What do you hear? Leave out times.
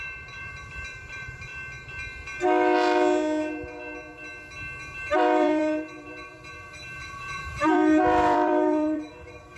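Metra push-pull commuter train approaching cab car first: its horn sounds a chord in three blasts, the third the longest.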